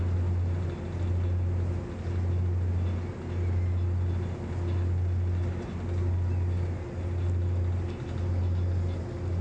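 Ferry's engines running with a loud, low hum that swells and dips about once a second, and a fainter steady higher tone above it.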